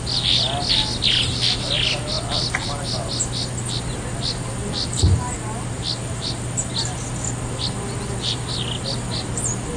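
Rainforest wildlife ambience: a steady high insect whine with many short high chirps, thickest in the first two seconds and scattered after. One dull thump about five seconds in.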